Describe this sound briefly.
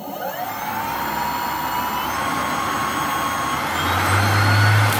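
3D-printed jet engine, a ducted fan spun by a brushless drone motor, whining and blowing air.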